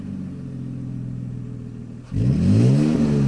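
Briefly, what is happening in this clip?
Toyota Tacoma V6 exhaust through an aftermarket cat-back dual exhaust system, revved repeatedly: each rev climbs and falls back, and the engine settles to a steady idle between runs.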